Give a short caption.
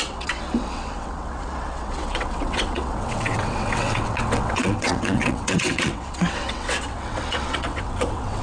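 Metal U-bolts being fitted over an MGB's rear axle and leaf spring by hand: irregular clinks, taps and knocks of steel on steel.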